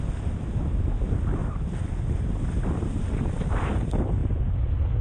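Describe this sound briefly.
Strong wind buffeting the microphone over the rush of sea water, as heard from a kitesurfer riding across the waves.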